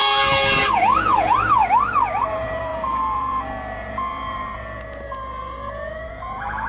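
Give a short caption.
Fire engines' sirens on an alarm run.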